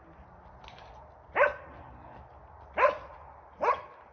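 A dog barking three times, short sharp barks, the first about one and a half seconds in and the last two about a second apart.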